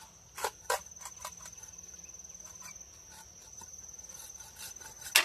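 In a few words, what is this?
machete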